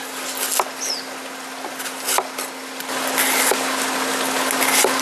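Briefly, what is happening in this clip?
Cleaver slicing through apple and cucumber on a wooden cutting board.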